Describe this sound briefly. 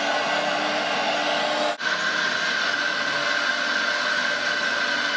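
Radio-controlled scale hydraulic excavator (Liebherr 960 model) working, its electric hydraulic pump whining steadily as the boom and bucket move.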